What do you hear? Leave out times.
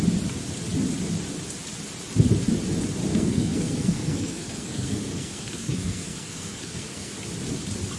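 Steady rain with thunder rumbling low and swelling in waves.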